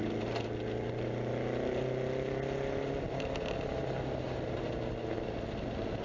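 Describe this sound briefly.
1937 Riley 12/4 Sprite Special's four-cylinder engine under racing load.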